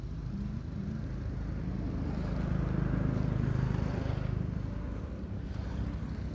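Engine of a passing motor vehicle, a low hum that grows louder to a peak about halfway through and then fades. A brief run of sharp crackles near the end.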